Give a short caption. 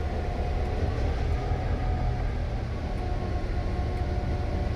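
NOHAB MY-class diesel locomotive's EMD two-stroke engine running as it shunts wagons: a steady low drone that rises and falls in pitch now and then.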